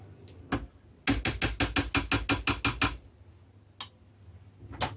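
A quick, very even run of about a dozen sharp clicks, some seven a second, lasting about two seconds, with a few single clicks before and after.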